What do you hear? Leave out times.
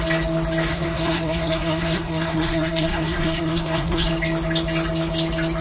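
Washing machine running with a steady mechanical whine from its motor or pump, with light splashing and trickling water.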